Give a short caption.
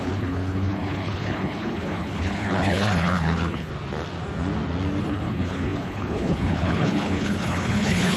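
A racing engine revving hard and easing off over and over, its pitch climbing and falling with each change of throttle.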